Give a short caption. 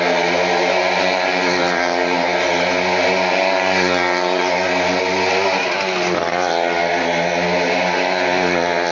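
A small car's engine running steadily.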